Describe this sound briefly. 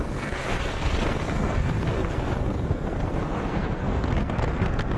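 Loud, steady wind buffeting the microphone on a moving motorcycle, with the motorcycle's engine and road noise underneath.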